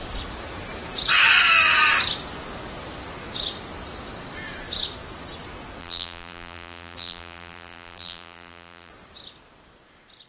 Unnamed Road, Isle of Islay, UK - Domestic soundscape of choughs and jackdaws at Kilchoman Church
unattended overnight recording of choughs nesting in Kilchoman Church, Islay. You can hear the wing beats, calls and footsteps as they go about their domestic business. I used Roland CS 10EM as a spaced pair to an Olympus LS-5. This is a short clip from the whole recording. No editing except extraction and fade out.
May 30, 2018
Since first posting this I have changed the recording title on the advice of a knowledgeable friend, Simon Elliott of the WSRS who says this is "a chough calling in the background (possibly juvenile, although young jackdaws can sound surprisingly choughy and I've been caught out before on Colonsay). I suspect that all the near-field stuff - definitely the calls, but also wings and footfalls are from jackdaw."